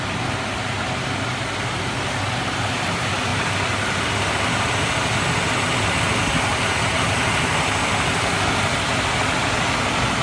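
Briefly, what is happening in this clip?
Homemade magnet-engine rig running steadily: a small 12 V DC electric motor spins its crankshafts and magnet rotors, giving a continuous mechanical running noise with a low hum.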